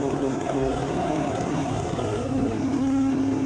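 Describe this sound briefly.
Small portable engine of rail-welding gear running steadily at a constant speed, with a steady hum and a faint hiss above it.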